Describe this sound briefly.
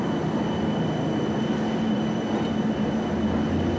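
A West Midlands Metro CAF Urbos 3 tram running past at low speed on street track: a steady rumble of wheels on rail, with a thin high squeal over it.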